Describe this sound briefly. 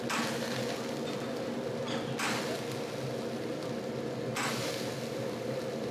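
Chicken skewers cooking on a wire grate over a grill, under a steady hum of grill-station machinery.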